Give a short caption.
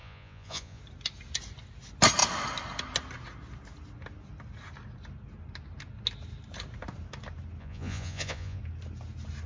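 Hand tools clinking, rattling and scraping against exhaust fasteners and being set down.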